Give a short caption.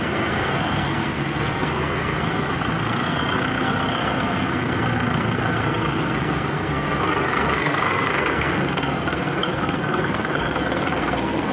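XGMA forklift's engine running steadily as the forklift drives, growing a little louder as it comes close.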